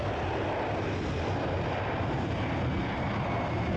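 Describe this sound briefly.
Jet airliner engines running loud as the aircraft passes.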